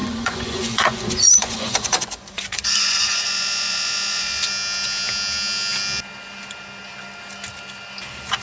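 Metal tongs clanking and scraping against the steel piece and the firebrick electric heat-treating furnace, then a steady electrical buzz from the furnace as its controller is switched on. The buzz starts about two and a half seconds in and cuts off suddenly about three seconds later, over a low hum.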